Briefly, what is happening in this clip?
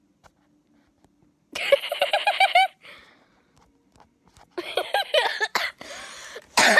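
A young girl laughing in bursts.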